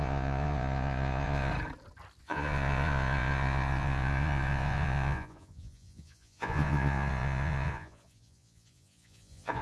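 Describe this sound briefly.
115 hp Evinrude two-stroke V4 outboard motor, on a garden-hose flush attachment, cranked over in a series of about seven starting attempts.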